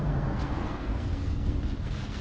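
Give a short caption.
Vehicle engine running with wind buffeting the microphone.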